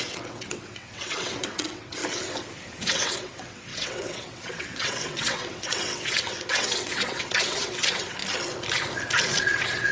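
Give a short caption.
Cow being milked by hand into a steel pail that already holds milk: a steady rhythm of squirts streaming into the milk from two hands working the teats.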